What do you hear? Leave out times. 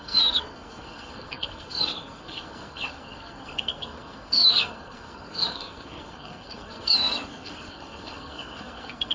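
Small wild finches, Eurasian siskins and goldfinches, giving short high chirping calls scattered throughout, many of them quick falling notes, over a faint steady hiss.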